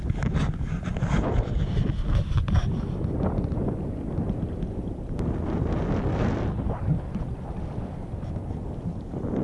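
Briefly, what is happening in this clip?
Strong wind buffeting the microphone of a camera on a kayak at sea, a heavy rumble that swells in gusts, with choppy water splashing against the hull.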